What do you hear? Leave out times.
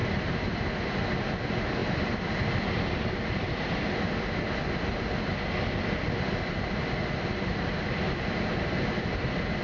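Steady rush of airflow and rumble inside a Slingsby Capstan glider's cockpit while it is towed behind a tug aircraft, with a thin steady high tone running through it.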